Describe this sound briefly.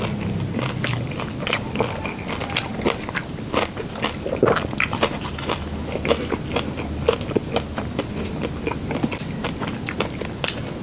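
Crisp crunching and chewing of chicharon bulaklak, deep-fried pork mesentery, as pieces are bitten and chewed, with softer chewing between the crunches.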